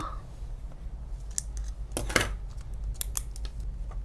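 A retractable gel pen being picked up and handled on a desk: a few sharp plastic clicks, the strongest a quick double click about two seconds in and another near the end.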